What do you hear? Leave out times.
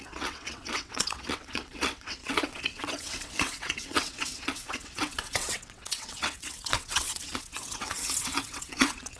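Close-miked chewing of crispy fried food: a dense, irregular run of crunches and wet mouth sounds.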